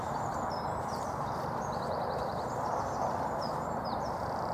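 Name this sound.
birds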